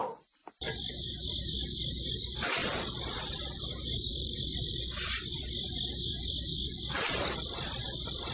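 Steady high-pitched chirring of insects such as crickets, starting about half a second in, with a few short scraping sounds as a small toy shovel digs into loose soil.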